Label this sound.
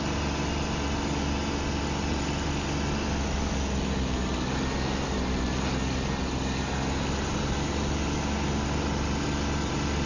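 tractor engine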